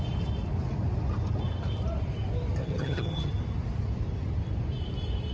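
Steady low rumble of street traffic, with a few faint clicks and a couple of brief high-pitched chirps about halfway through and near the end.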